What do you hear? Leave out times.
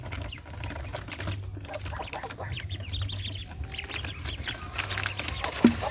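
A brood of ducklings calling now and then in short peeps, over a steady patter of small clicks from their feet and beaks on a plastic mesh floor and water dishes. Five sharper knocks stand out at intervals.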